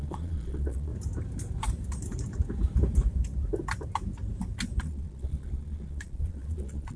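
A car rolling slowly over a cobblestone road, heard from inside the cabin: a low rumble with many irregular light clicks and ticks.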